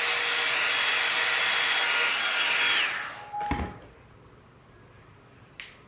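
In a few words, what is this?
hair dryer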